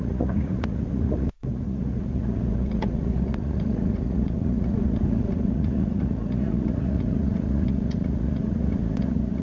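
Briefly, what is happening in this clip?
Cabin noise of a car driving through city traffic: a steady low engine and road hum.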